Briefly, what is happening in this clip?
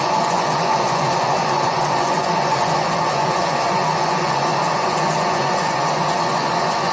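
ALTCK36A slant-bed CNC lathe running, its spindle and chuck spinning a long metal shaft held on the tailstock centre, giving a steady machine hum.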